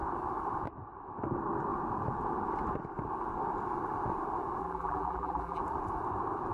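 Muffled underwater noise in shallow seawater: a steady dull rush with a few faint clicks, dipping briefly about a second in.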